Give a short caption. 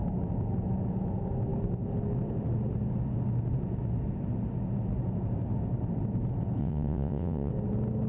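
Porsche 911 Turbo (997) twin-turbo flat-six heard from inside the cabin while lapping a race track, with tyre and road rumble underneath. The engine note rises in pitch several times as the car accelerates.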